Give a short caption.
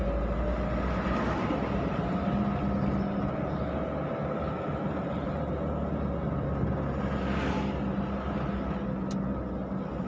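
Steady engine and road noise of a vehicle being driven, with a constant whine running through it.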